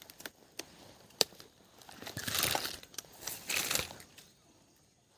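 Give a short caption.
Rustling and crackling.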